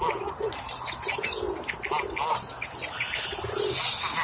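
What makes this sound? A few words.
goose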